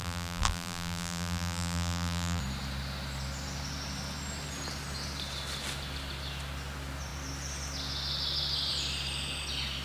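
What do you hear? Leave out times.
Off-road pickup truck's engine running low and steady as it crawls uphill.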